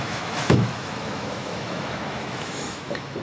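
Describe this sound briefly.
Small metal clinks and taps of a bar wrench and bar nuts on a Stihl chainsaw's clutch cover as the nuts are worked on.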